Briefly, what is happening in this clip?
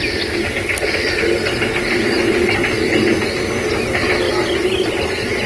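Many small birds chirping and singing in short calls over a steady low hum.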